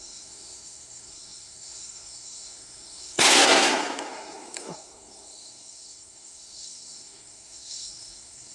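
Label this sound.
revolver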